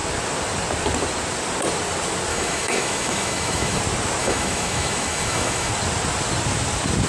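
Hands working the fuel tank and hose loose inside a lawn tractor's sheet-metal frame: two sharp clicks about a second apart, a few fainter taps, and rustling handling noise near the end.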